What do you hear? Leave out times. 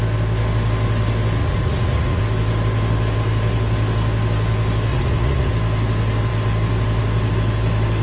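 Steady low mechanical hum of a running room appliance, like an air conditioner.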